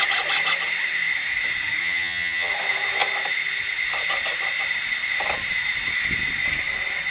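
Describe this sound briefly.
CNC router's stepper motors whining as the gantry jogs into position.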